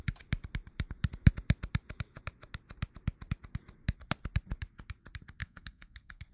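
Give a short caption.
Rapid scratching and clicking from a straight razor being handled and scraped close to the microphone.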